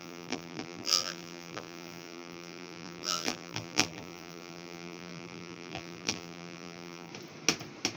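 A spatula and a metal spoon clinking and scraping against a metal pan while stir-fried noodles are tossed, in irregular sharp knocks over a steady low hum.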